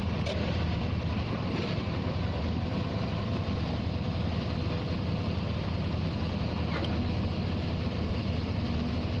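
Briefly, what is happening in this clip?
Hyundai Robex 220-9SH crawler excavator's diesel engine running steadily under working load as the machine digs.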